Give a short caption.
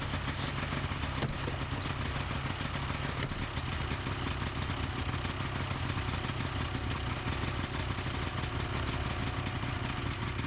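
Snowmobile engine idling steadily close by.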